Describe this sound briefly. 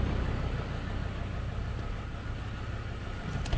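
A steady low motor hum runs throughout.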